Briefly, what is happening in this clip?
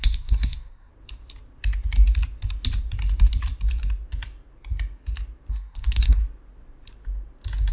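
Typing on a computer keyboard: uneven runs of keystrokes with short pauses between them, each key press carrying a low thud.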